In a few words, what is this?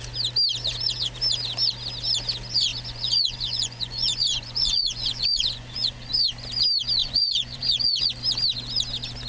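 chick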